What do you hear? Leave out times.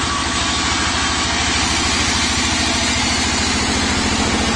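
Large vertical band saw running steadily with a rhythmic low pulsing.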